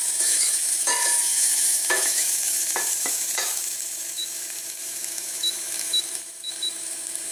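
Onions and garlic sizzling in ghee in a stainless steel pot, stirred with a metal spoon that clinks against the pot several times in the first few seconds.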